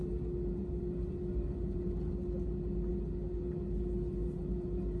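Cabin noise of an Airbus A320-family jet taxiing, heard from inside the cabin: the engines run near idle as a steady low rumble with one constant hum on top.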